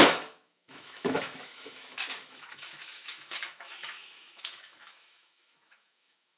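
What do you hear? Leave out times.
Handling knocks and thuds.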